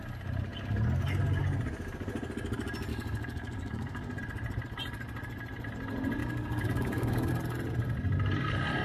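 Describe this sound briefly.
ATV (quad bike) engine running while riding, its note rising and falling a few times as the throttle is worked.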